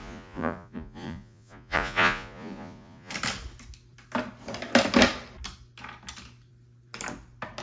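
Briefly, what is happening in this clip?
Small makeup items and containers being picked up, set down and shuffled in and on a wooden vanity and its drawers.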